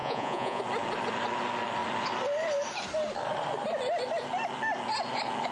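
Dog growling and snarling as it gnaws at something held in its front paws, with short bursts of stifled laughter mixed in.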